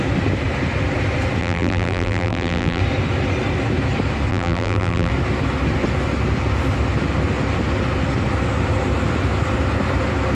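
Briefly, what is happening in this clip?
Steady engine and road rumble heard from inside a moving bus on a highway, with tyre and wind hiss over a deep drone.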